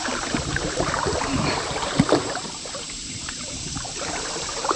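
Water splashing and lapping against a canoe's hull as it moves, with a couple of light knocks a little over two seconds in.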